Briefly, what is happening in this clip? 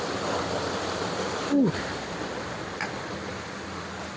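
Shallow stream water running over rocks, a steady rushing.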